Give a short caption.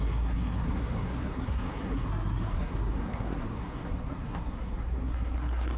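Strong gusting wind buffeting the microphone, a low rumble that rises and falls.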